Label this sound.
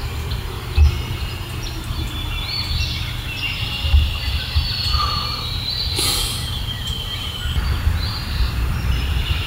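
birds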